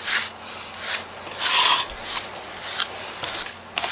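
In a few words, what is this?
grooming brush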